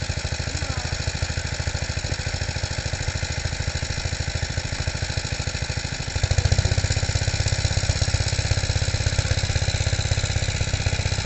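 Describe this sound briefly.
A small engine running steadily at idle-like speed, with a fast even pulsing.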